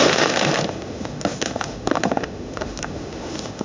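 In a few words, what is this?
plastic bag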